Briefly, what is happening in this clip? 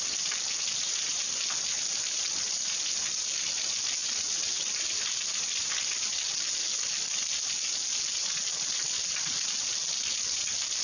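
Steady rain: an even, high hiss with scattered ticks of individual drops.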